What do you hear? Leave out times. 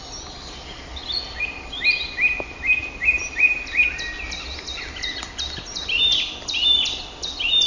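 Several songbirds singing together in an evening chorus: quick repeated notes and trills from different birds, overlapping and following one another throughout.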